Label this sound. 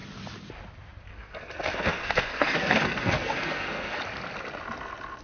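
fish splash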